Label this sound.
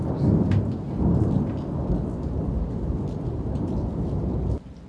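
thunder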